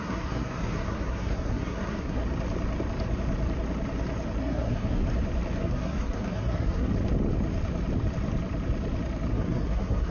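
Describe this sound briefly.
Bass boat's outboard motor running at low speed.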